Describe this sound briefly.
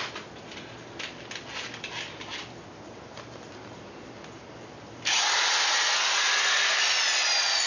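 Electric rotary polisher-sander sanding a cast iron skillet. A few light handling clicks come first.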